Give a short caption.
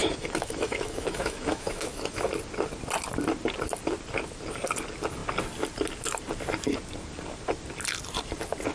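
Close-up eating of a breaded fried-chicken sandwich with bacon and cheese: irregular crisp crunches of the fried coating as it is chewed.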